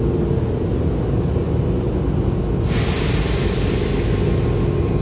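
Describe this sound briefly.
A stationary Hankyu commuter train hums steadily with its doors shut.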